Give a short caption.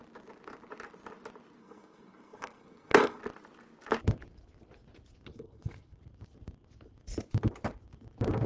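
Metal handling noise from fitting the crank handle onto the threaded drive shaft of a White Mountain ice cream freezer's gear frame.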